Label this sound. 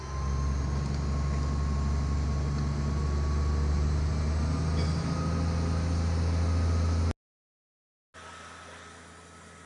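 boat engine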